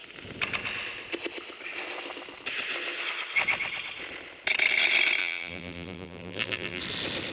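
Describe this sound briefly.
Crampons and an ice axe crunching and scraping into hard snow, one step or swing after another, as a climber works up a steep snow slope.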